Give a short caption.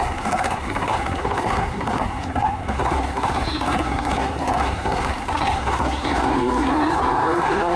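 Tractor engine running steadily with an even, rapid chug.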